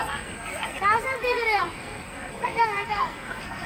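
Children shouting and calling out while playing a running game, three high-pitched calls spread across a few seconds.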